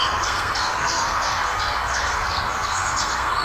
Recorded width a DR-100MKII mounted on tripod. Some hikers went by, I was standing beside the recorder, and a friend walked around nearby. There were also some children playing in the woods. The low noise from the autobahn is always in the background at this otherwise beautiful place. In summer there are a lot of people bathing there, but out of the swimming season, just now and then some hikers come by.